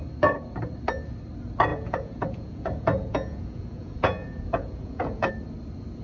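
Sharp metal clinks, about fifteen in quick irregular succession and then one more near the end, each with a short ring: steel parts knocking together as a camshaft is set into a Cummins ISX cylinder head.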